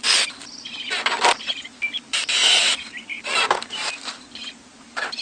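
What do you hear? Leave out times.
Wooden form boards being handled and fitted together.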